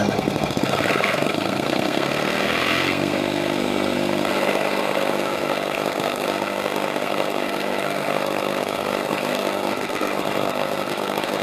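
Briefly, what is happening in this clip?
See-through LiquidPiston rotary engine running on gasoline on a dyno.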